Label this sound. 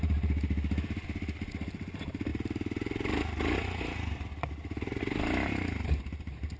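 dirt bike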